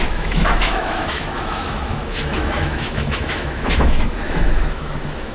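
Handling noise: a low rumble with a few light knocks and rustles as things are moved about, loudest briefly near the start and again about four seconds in.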